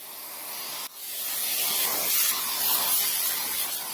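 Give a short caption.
Numatic George wet-and-dry vacuum cleaner running, its nozzle sucking debris off a workbench.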